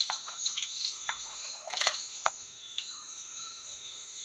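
Mustard seeds starting to crackle in hot coconut oil in a steel pan: scattered sharp pops, thinning out after about three seconds. Crickets chirp steadily behind.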